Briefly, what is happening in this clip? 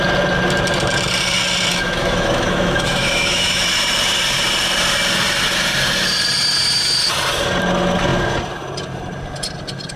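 Benchtop bandsaw running and cutting aluminum angle stock: a steady motor hum under the blade's hissing rasp.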